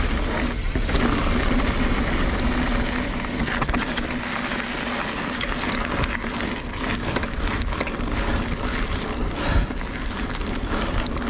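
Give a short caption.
2017 Kona Honzo hardtail mountain bike ridden fast down a dirt singletrack: knobby tyres rumbling and the bike rattling over the ground, with steady wind noise on the chest-mounted camera's microphone.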